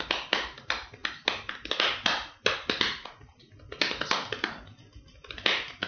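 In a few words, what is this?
finger tapping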